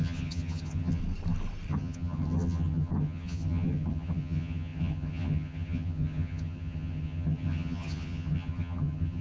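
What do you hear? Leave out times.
Pickup truck driving over beach sand, heard from a camera mounted on the kayak it carries: a steady low engine hum under rumbling wind buffeting, with irregular knocks and rattles as the truck bounces along.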